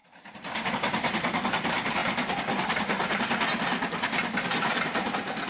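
Steam train running at speed, a steady rush with a fast, even beat, fading in just after the start and fading away near the end.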